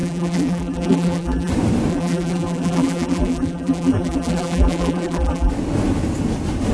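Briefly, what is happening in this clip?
Steady loud rumble of a passenger coach running on the track, heard from inside with the windows open, with frequent knocks and rattles from the wheels and the coach body as it jolts along the rough line.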